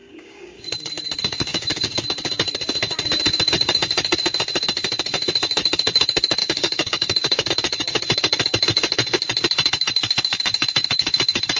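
Hand-held puja bell (ghanti) rung rapidly and without pause during the aarti, a dense fast jangle of strikes over a steady high ringing tone. It starts about half a second in and cuts off at the end.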